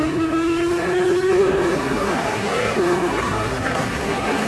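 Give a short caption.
Yamaha R6's 600 cc inline-four engine at high revs on track, its pitch climbing and stepping down at each gear change.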